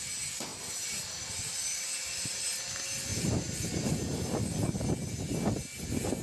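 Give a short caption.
Electric power tool worked against the truck cab's bodywork, as in sanding or grinding ahead of repainting.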